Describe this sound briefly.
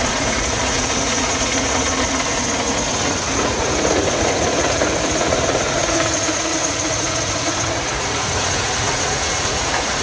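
Stainless-steel pomegranate seed-removing juice extractor running on its electric motor while processing fruit: a steady, even machine noise with a constant high whine.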